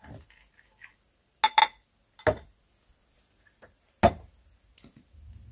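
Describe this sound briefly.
Ceramic bowls and dishes knocking and clinking as they are handled and set down on a cloth-covered table.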